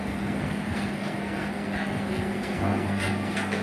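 A steady low hum over even background noise, with a deeper hum joining about three seconds in and a few faint clicks near the end.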